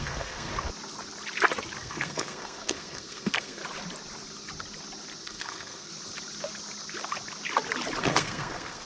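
Paddling a canoe: water splashing and dripping, with scattered sharp knocks of the paddle against the hull over a steady hiss.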